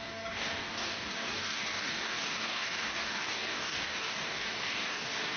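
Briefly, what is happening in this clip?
Fully automatic horizontal hydraulic waste paper baler running: a steady hum from its hydraulic power unit over a loud, even mechanical noise.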